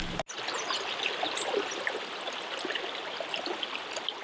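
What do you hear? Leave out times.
River current running steadily over a shallow run, a constant rushing with many small burbles and splashes.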